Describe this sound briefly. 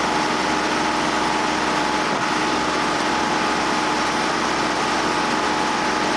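Heavy construction machinery on a piling site running steadily, a diesel engine hum with a mechanical hiss.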